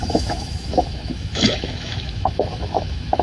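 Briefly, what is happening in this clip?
Small waves lapping and gurgling among shoreline rocks, in short irregular splashes.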